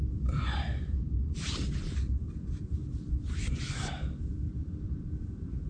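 A man breathing out in four short, breathy sighs, the last one about three and a half seconds in, over a steady low rumble.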